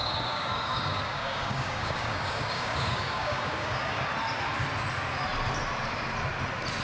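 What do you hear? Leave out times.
Basketball game play in a gym.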